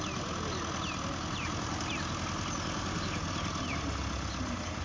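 Fiat 640 tractor's four-cylinder diesel engine running steadily. Short falling high chirps repeat over it about twice a second.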